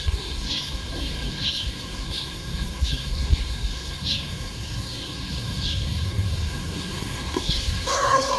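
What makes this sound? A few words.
cat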